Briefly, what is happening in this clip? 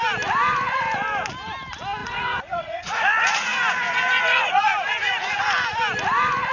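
Several people shouting and yelling excitedly at once as racehorses break from the starting gate, with a few sharp cracks among the voices.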